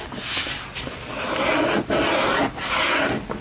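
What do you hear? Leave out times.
Sheet of printer paper being folded in half and creased by hand: several soft swishes as fingers rub and slide along the paper to press the fold flat.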